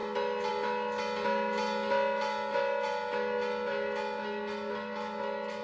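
Several mission bells hung in a stone bell wall, rung by pulling ropes: a rapid, even run of strikes, about three a second, over the bells' overlapping ringing tones.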